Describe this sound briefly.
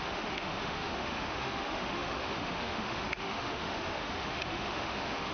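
Horseshoe Falls at Niagara, a steady, loud roar of water pouring over the crest.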